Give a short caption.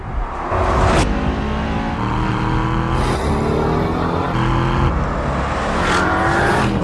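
Aston Martin DBX707's twin-turbo V8 accelerating hard: the engine note climbs in pitch several times over, dropping back between the climbs as at upshifts.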